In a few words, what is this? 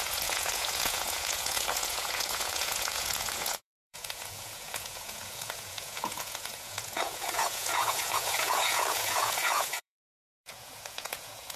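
frying onions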